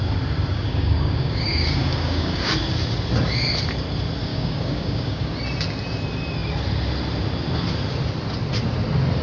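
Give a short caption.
Outdoor ambience picked up by a Samsung Galaxy A3 (2015) phone's microphone: scattered short bird calls over a steady low rumble.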